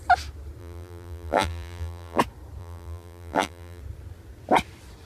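Pekingese dog barking: five short, sharp barks, roughly one a second.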